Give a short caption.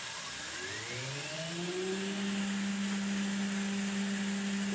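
Compressed air hissing from the mist-coolant nozzle.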